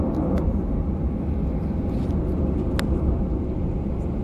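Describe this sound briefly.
Jet airliner engines and cabin noise heard inside the cabin during taxi: a steady low rumble.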